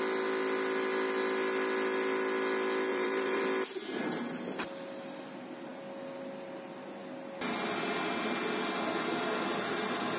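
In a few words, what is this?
CNC lathe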